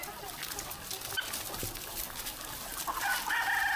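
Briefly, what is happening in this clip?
Free-range flock of chickens clucking and calling.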